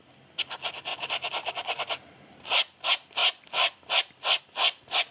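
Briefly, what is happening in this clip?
Cat brush raked in short strokes over a plush's fur along a leg seam, pulling out the fur trapped in the seam.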